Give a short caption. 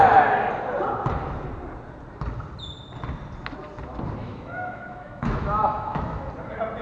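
Indoor volleyball rally: repeated sharp smacks of hands on the ball and the ball hitting the wooden floor, with players shouting to each other, echoing in a large gymnasium.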